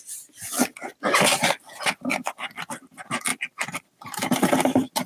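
Sealed cardboard trading-card hobby boxes being pulled out of a cardboard shipping case and stacked: a run of short, irregular scrapes, rustles and light knocks of cardboard on cardboard, busier near the end.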